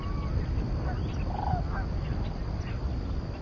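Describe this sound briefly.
A flock of geese honking on the water.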